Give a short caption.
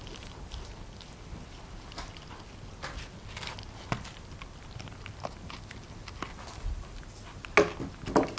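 Border terrier chewing and gnawing on a chew held between its front paws.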